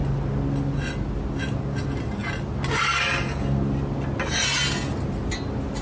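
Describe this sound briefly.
Metal clinking and scraping in scattered single strokes, opening with two sharp clicks.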